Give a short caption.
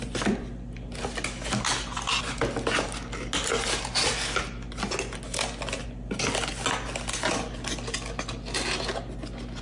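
Cardboard box and plastic wrap being handled during an unboxing: irregular crinkling of plastic film, rustling and tearing of cardboard, and small knocks of flaps and parts being set down.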